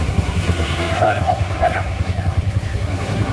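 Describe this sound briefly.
Voices of a large marching crowd over a steady low rumble, with no one voice standing out.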